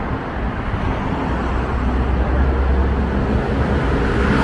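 Street traffic: a steady rumble of passing cars, growing a little louder near the end as a vehicle approaches.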